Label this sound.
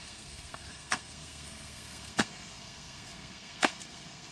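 click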